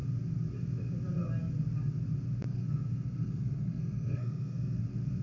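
A steady low machine hum, with faint indistinct voices now and then and a single sharp click about two seconds in.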